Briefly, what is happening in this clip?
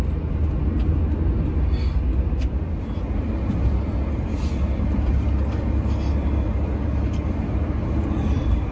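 Steady low rumble of road and engine noise inside a moving car's cabin on a highway.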